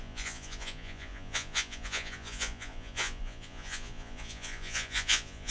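1992 Topps baseball cards being handled and flipped, with faint, irregular crinkling and light clicks.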